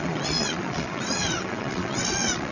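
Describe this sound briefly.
A kitten meowing over and over.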